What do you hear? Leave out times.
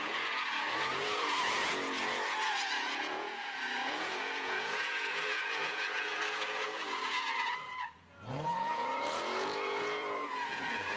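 Dodge Charger doing donuts: the engine revs up and down over and over while the rear tyres screech continuously as they spin on the asphalt.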